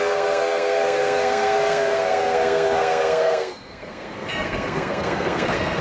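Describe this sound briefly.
Sierra Railway No. 3, a 4-6-0 steam locomotive, draws nearer and its rumble slowly grows.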